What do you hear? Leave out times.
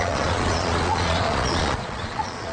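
Water sloshing and splashing in a plastic tub as toys are scrubbed by hand, with many small birds chirping in the background.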